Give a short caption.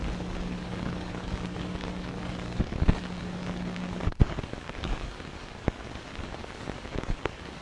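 Crackle and scattered pops of an old film soundtrack's surface noise.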